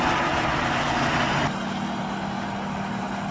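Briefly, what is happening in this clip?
Diesel engines of farm machinery at work chopping corn silage: a Claas Jaguar 880 forage harvester and the tractors and tipper truck hauling for it, running steadily.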